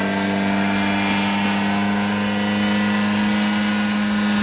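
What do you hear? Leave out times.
Weight-shift microlight trike's propeller engine droning as it flies low overhead.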